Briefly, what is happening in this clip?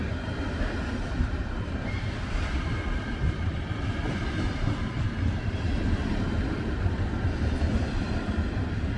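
CN freight train of covered hopper cars rolling past at a level crossing, its cars and wheels on the rails making a steady, mostly low rumble.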